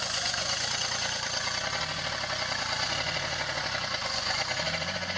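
Off-road 4x4's engine running under load, its pitch rising and falling back in slow swells while the vehicle is winched up a steep muddy climb.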